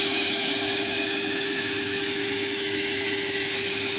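Wet/dry shop vac running with a steady motor whine, its hose held under the surface drawing standing water out of a flooded water meter box.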